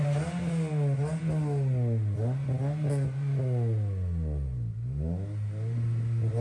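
Acura RSX's 2.0-litre K-series four-cylinder revved again and again through its Greddy aftermarket exhaust and intake, the pitch climbing and falling several times. It drops back toward idle about four and a half seconds in, then rises for one more rev near the end.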